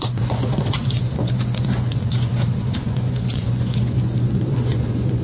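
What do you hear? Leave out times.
Clear slime being kneaded, stretched and folded by hand: soft sticky squishing with scattered sharp wet clicks and pops, over a steady low hum.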